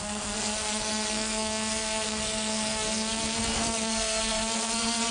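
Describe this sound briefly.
Quadcopter's electric motors and propellers buzzing steadily, with wind rushing over the microphone.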